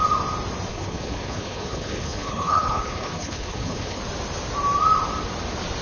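A bird calling three times, evenly spaced: a short clear note that rises and then drops slightly. Under it runs a steady low rumble.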